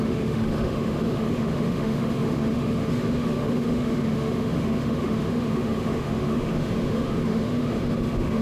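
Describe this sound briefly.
Steady mechanical hum holding several tones.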